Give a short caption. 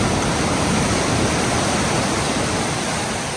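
Ocean surf washing in around pier pilings.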